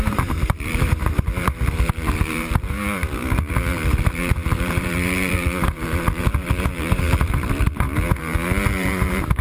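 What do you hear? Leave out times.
Dirt bike engine revving up and down as it is ridden through snow.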